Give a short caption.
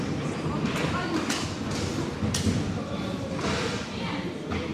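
Foosball game in play: the ball and the players' rods knocking against the table, a few sharp knocks standing out.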